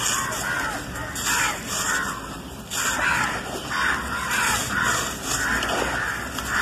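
A hand squeezing and crumbling dusty charcoal powder and small chunks, with gritty, crunchy crackling; crows caw repeatedly through it.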